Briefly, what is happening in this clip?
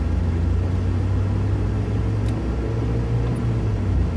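Mazda Miata's four-cylinder engine running under way, with road and wind rumble heard from inside the open-top cabin.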